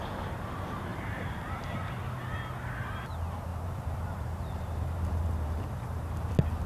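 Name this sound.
football kick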